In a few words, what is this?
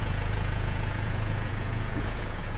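tractor engine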